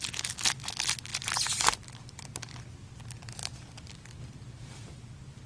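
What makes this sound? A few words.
card pack wrapper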